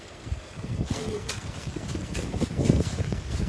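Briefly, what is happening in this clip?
A small brook's water running in a steady wash.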